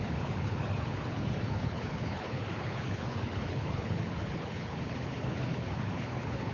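Steady low rumble of heavy road traffic: cars, motorcycles and trucks on a busy multi-lane city road.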